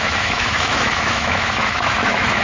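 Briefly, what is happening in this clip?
Hot oil sizzling and crackling steadily in a wok, the dense crackle of deep-frying.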